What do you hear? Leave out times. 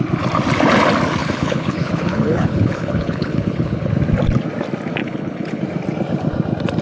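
Shallow river water sloshing and splashing around a wader's arms and hands as he searches the bottom for mussels.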